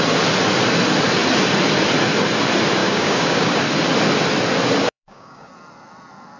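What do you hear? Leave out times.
Freight train of open coal wagons rolling past at speed: a loud, steady rush and rumble of wheels on rail.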